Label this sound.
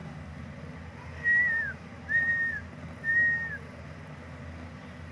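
kitten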